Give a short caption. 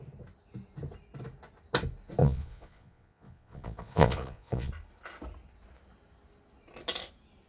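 Hands working a PVC pipe against a wooden board and fitting a bolt, washers and nut: a run of irregular knocks and clicks of plastic on wood.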